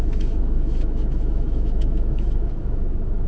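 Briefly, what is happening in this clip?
A car being driven in city traffic: steady low engine and road rumble with scattered light clicks and ticks.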